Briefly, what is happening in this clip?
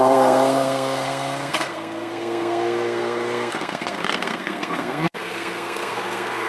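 Rally cars, among them Subaru Impreza WRX STI hatchbacks with turbocharged flat-four engines, driving past one after another. The engines rev hard and drop in pitch through gear changes and corners, over tyre noise. There are three passes.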